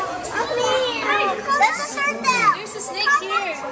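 Young children's high voices chattering and calling out over one another.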